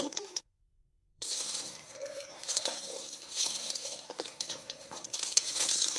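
A few sharp hatchet strikes splitting kindling at the start. After a short dropout, dry split wood sticks clatter and rustle as they are gathered by hand into a bundle.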